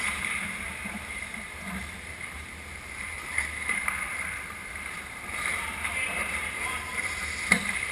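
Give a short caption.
Ice hockey played on an indoor rink: skates scraping across the ice with scattered sharp clacks of sticks and puck, over a steady high hum.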